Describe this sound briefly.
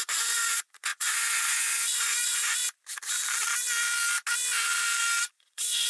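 Cordless jigsaw cutting through a wooden table top, its motor running with a steady whine over the blade's rasping.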